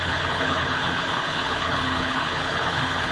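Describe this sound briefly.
Steady rushing air in a paint spray booth: the booth's ventilation fans running while a compressed-air spray gun hisses as it sprays paint.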